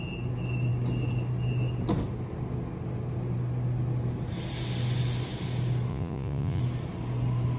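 A Sydney Trains Waratah double-deck electric train pulling out of the platform with a steady low hum, under a high repeated beep that stops about one and a half seconds in. A sharp clunk follows, then a burst of air hiss from about four seconds in as the train gets moving.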